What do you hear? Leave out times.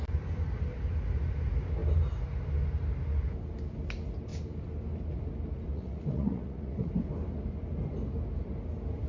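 Passenger train running, heard from inside the carriage: a steady low rumble.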